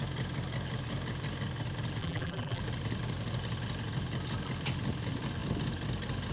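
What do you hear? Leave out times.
Motorboat engine running steadily.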